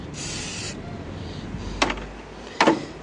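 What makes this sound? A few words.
spray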